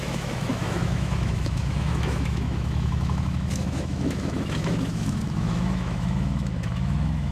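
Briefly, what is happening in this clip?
Mercedes-Benz G 500 4x4²'s 4.0-litre biturbo V8 running as it drives off-road, its pitch rising and falling as it is revved.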